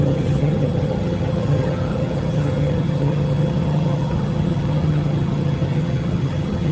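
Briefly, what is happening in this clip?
Steady low rumble with a constant hum, from the onboard camera audio of a Falcon 9 first stage during its flight.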